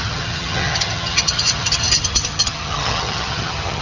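A quick run of light metallic clicks and clinks from hand tools on steel tractor parts in the middle, over a steady low hum.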